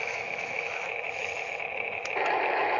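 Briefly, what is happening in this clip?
Huina radio-controlled toy wheel loader driving, its small electric drive motors and plastic gearbox whirring steadily.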